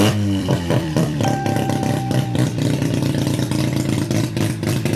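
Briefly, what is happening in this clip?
Naturally aspirated Mazda 13B rotary engine in a Volkswagen Beetle drag car, blipped hard several times, each rev falling quickly away.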